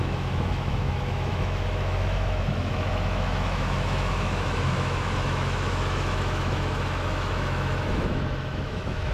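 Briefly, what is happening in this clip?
Massey Ferguson 4WD tractor's diesel engine running steadily under load as its rear rotary tiller churns through wet paddy mud.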